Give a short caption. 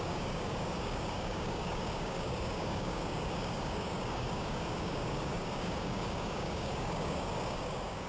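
Waterfall crashing into a plunge pool: a loud, steady rush of water.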